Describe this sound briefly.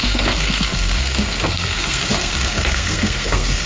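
Onion, green pepper and spring onion sizzling steadily in hot oil in a frying pan, while a wooden spoon stirs them, with frequent scrapes and clicks of the spoon against the pan.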